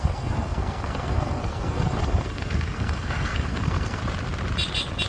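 Wind buffeting a microphone on a moving motorcycle, a rough, fluctuating low rumble. A fast, high pulsing sound joins in near the end.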